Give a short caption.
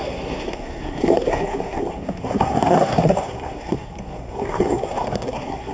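Kayak paddle strokes through calm pond water.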